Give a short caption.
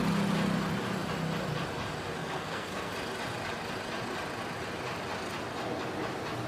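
Steady road-traffic noise.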